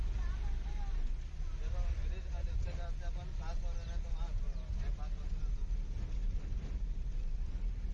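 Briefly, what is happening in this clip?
Steady low rumble of a road vehicle driving, heard from inside the vehicle, with voices talking now and then over it.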